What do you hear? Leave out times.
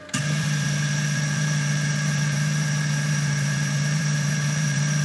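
Small metal lathe running while turning down a part, the sound played back sped up with the picture so its motor hum comes out as a steady, high-pitched whine.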